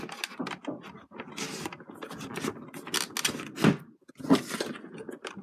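DVD cases being pushed and slid into a snug cardboard box sleeve: irregular scraping, rustling and clicking, with a sharp knock about three and a half seconds in.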